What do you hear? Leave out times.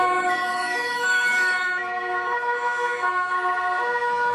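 Several German two-tone compressed-air sirens (Martinshorn) on fire engines and an ambulance sounding at once and out of step with one another, so their high-low alternations overlap.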